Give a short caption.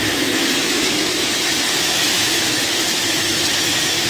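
N gauge model freight train running on the layout: a steady whirring of the small locomotive motor with the hiss of wheels rolling on the rails.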